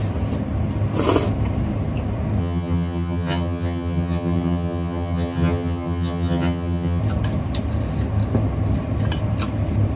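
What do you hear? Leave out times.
Eating sounds: chopsticks clicking now and then against a dish while rice vermicelli noodles are slurped and chewed, over a steady low hum.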